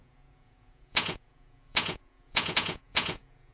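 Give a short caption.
Computer keyboard keys being typed one at a time: about a dozen sharp clacks at an uneven pace.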